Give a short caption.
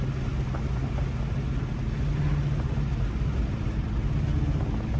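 2002 Ford Mustang GT's 4.6-litre V8 running with no muffler, heard from inside the cabin while cruising.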